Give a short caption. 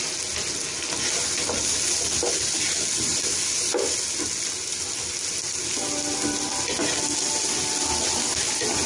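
Sliced onions sizzling in hot oil in a non-stick pot, stirred with a wooden spatula that knocks against the pan now and then.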